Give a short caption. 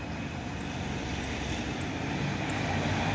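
Steady low rumble of city traffic.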